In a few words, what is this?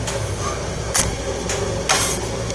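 thread handling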